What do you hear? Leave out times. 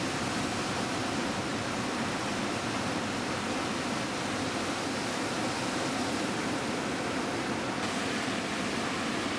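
Heavy breaking surf: a loud, steady rush of white water and waves.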